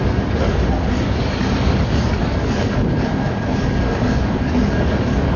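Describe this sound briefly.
Freight train boxcars rolling past at close range: a steady, loud rumble of steel wheels on rail, with repeated clicking as the wheels pass over rail joints.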